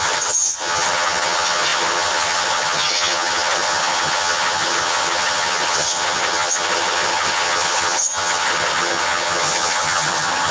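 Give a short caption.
A vehicle engine idling steadily.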